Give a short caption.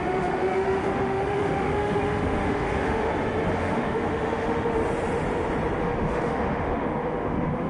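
Moscow Metro train pulling away from the platform.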